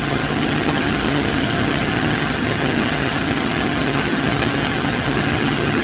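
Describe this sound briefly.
Steady room noise: a low, even hum with a hiss over it.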